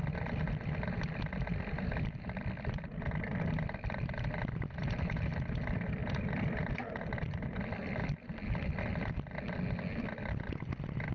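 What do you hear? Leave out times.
Mountain bike descending a dirt trail at speed: a steady rumble of wind and tyre noise, with many quick rattles and knocks from the bike as it runs over bumps.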